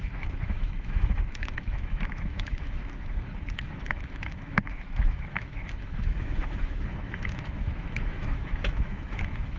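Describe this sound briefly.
Mountain bike rolling along a dirt trail: a steady rumble of tyres on the ground with frequent clicks and rattles as it goes over bumps.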